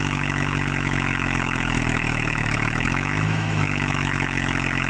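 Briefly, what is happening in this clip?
Mahindra 275 DI tractor's diesel engine running hard under heavy load, straining to climb a muddy cut with a loaded trolley.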